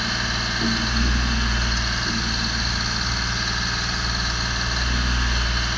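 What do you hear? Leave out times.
The engine of a Genie Z-62/40 articulating boom lift, a diesel, runs steadily.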